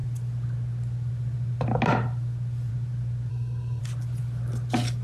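Two short, sharp taps of a clear acrylic stamp block pressed down onto card stock on a wooden desk, about one and a half seconds in and again about three seconds later, the first the louder, over a low steady hum.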